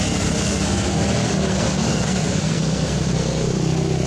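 A motor engine running steadily with a low hum, growing louder near the end.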